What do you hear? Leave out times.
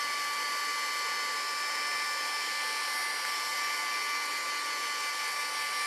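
Handheld craft heat tool running steadily, blowing hot air to dry tacky gel-printed paper. It makes a continuous airy rush with a steady high fan whine.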